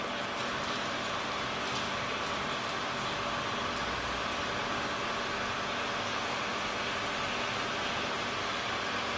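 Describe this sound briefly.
Brewery boil kettle of stout wort at a hard rolling boil, boiling over because it holds too much volume after oversparging: a steady rushing noise with a steady hum under it. A few small knocks.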